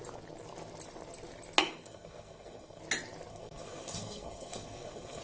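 Clay pot of biryani simmering over a gas flame with a steady low hiss, while a steel spoon clinks sharply against the pot twice, about two and three seconds in, as toppings are spooned on.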